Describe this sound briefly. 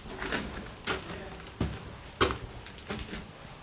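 Footsteps climbing concrete stairs scattered with grit and rubble.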